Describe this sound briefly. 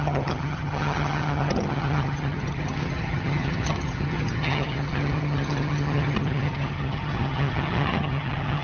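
A fishing boat's engine running steadily, with scattered knocks from work on deck.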